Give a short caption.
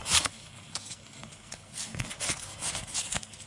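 Paper trading cards being leafed through by hand, sliding and rubbing against each other in a scatter of short, soft brushing flicks.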